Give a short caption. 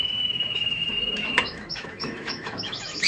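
Canaries singing: fast trills of rapidly repeated notes alternating with long held whistled notes and quick rising chirps, with a few short sharp knocks.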